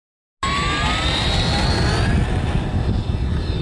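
E-flite Apprentice RC trainer plane's electric motor and propeller whining in flight, its pitch rising slightly, over a low rumble. The sound cuts in suddenly about half a second in.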